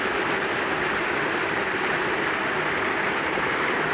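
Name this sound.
waterfall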